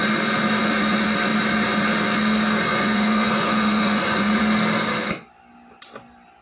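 Portable Bluetooth speaker's FM radio playing loud, steady static hiss with a hum in it, which cuts off suddenly about five seconds in as the speaker is switched off. A couple of short clicks follow near the end.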